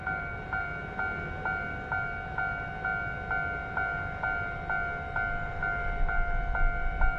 On the railroad crossing, The train runs through, Traffic sound
Zoom H6 +Rode NT4
Changhua County, Taiwan, 15 February 2017